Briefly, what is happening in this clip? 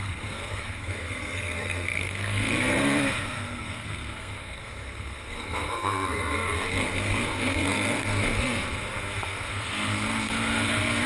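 Motocross bike engine heard up close from the bike itself, revving up and dropping back again and again as the rider accelerates and shifts gears on a rough dirt track.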